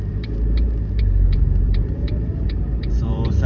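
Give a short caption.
Car engine and tyre rumble heard from inside the cabin as the car pulls away from a stop.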